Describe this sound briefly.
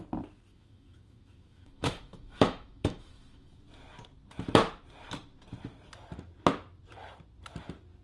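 Plywood workpieces and parts handled, set down and fitted together.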